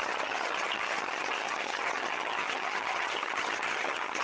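Audience of children and adults applauding: dense, steady clapping.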